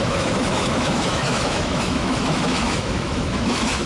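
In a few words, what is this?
freight train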